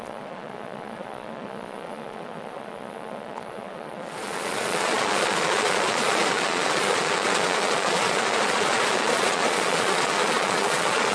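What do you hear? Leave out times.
Steaming hot spring water rushing and splashing down over rocks in a steady cascade.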